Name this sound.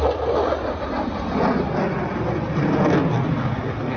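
jet engine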